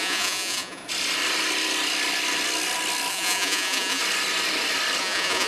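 Round carbide cutter of a hollowing tool cutting across the inside bottom of a bowl spinning on a wood lathe: a steady rasping scrape that breaks off briefly about half a second in. A steady whine from the lathe runs underneath.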